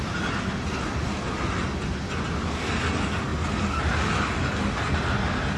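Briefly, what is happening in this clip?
Freight train cars, covered hoppers and boxcars, rolling past at close range with a steady rumble and clatter of wheels on the rails. Past the two-thirds mark a thin, steady, high wheel squeal sets in and holds.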